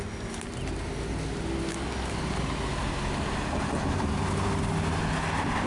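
Road traffic with a car's engine growing steadily louder as it approaches and drives across the rail crossing. A few sharp clicks sound near the start.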